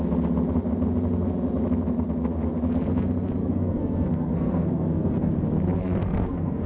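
Quadcopter's electric motors and propellers humming steadily, heard from on board as several steady tones, their pitch wavering slightly near the end.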